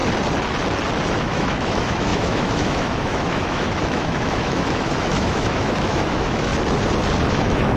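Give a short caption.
Wind rushing over a roof-mounted camera's microphone on a vehicle moving at highway speed, a steady loud rush of noise.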